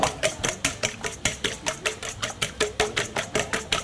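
Eggs being beaten in a stainless steel mixing bowl: a metal utensil clinks against the bowl in a fast, even rhythm of about six or seven strokes a second, each with a light ring from the bowl.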